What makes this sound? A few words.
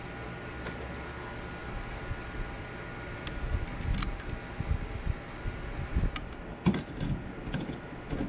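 knocks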